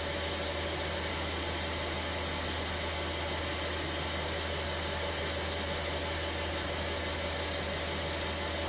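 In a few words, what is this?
metal lathe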